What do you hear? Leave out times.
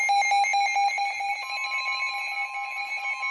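Weather radio receivers sounding an emergency alert: several overlapping pulsing alarm beeps under a steady warning alarm tone.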